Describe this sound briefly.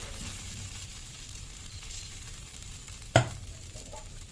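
Dosa batter sizzling on a hot cast-iron tawa as a ladle spreads it in circles.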